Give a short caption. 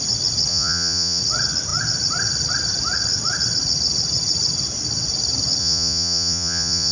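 A steady, high-pitched pulsing chorus of insects throughout.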